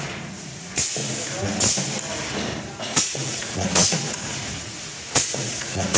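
Pneumatic MCB wire welding and cutting machine cycling automatically: its air cylinders fire with a sharp clack and a hiss of exhausting air, in pairs about a second apart, three times over, as it cuts short copper wire lengths.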